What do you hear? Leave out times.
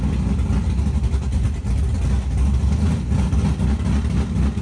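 A big-rim donk's engine idling with a heavy low rumble at the starting line.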